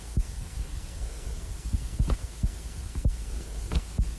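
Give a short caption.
Stylus tip tapping and clicking on a tablet's glass screen during handwriting.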